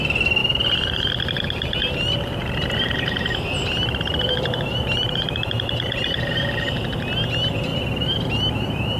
Greentree Park, Kirkwood, Missouri, USA - Greentree Park
Spring ambient dusk recording in this wetland park under the powerlines.
Missouri, United States, 16 March 2021